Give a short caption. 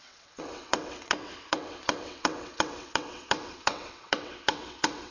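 Hammer driving nails into a wooden block on a plank wall.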